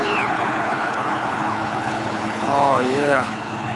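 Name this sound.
bicycles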